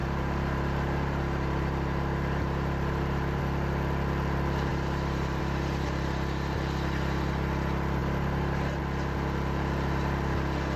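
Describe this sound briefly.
Chainsaw engine running steadily under load while ripping a log lengthwise into timbers.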